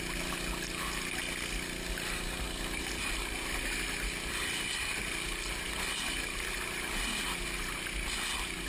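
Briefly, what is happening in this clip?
Pond water sloshing and splashing around a person wading through it.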